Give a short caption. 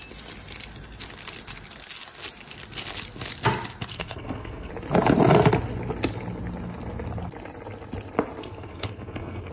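A pot of oha soup broth with meat and smoked fish, liquid pouring and simmering.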